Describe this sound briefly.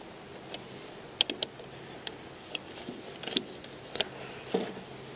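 Irregular clicks, scrapes and rubbing of metal and plastic parts as an outdoor wood boiler's primary air damper motor assembly is slid back onto its intake and secured by hand.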